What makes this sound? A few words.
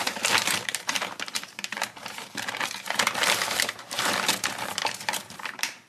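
plastic packaging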